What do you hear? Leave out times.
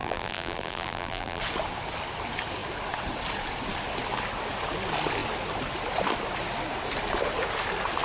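Floodwater rushing across a road in a strong current: a steady wash of flowing water.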